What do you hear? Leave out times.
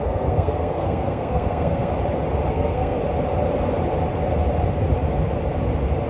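Diesel-hauled passenger train running along the track, heard from an open window of one of its carriages: a steady rumble of wheels on rail.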